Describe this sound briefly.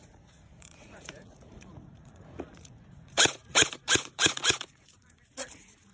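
Airsoft rifle firing four bursts of rapid shots.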